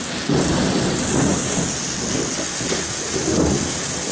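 Heavy rain falling steadily, with water pouring off a roof edge, under low rumbles of thunder that swell about half a second in and again around three seconds in.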